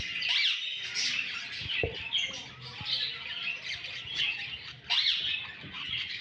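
Budgerigars chattering and squawking: a continuous jumble of overlapping chirps and quick rising-and-falling calls.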